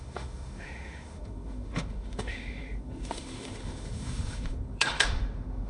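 Cookware and dishes being handled: scattered knocks and clinks with rustling in between, and a louder cluster of knocks near the end.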